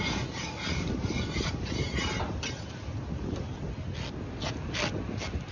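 Batter being spread by a gloved hand across a round metal griddle: a series of short rubbing, scraping strokes, closer together in the second half, over a steady low rumble.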